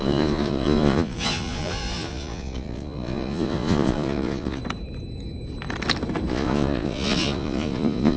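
A 1/10-scale RC rock crawler (RC4WD Trail Finder 2) working up bare rock: its small brushed 550 electric motor and geared drivetrain run in uneven bursts while the tires scrape and knock against the stone.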